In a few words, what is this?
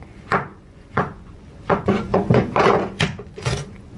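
knife chopping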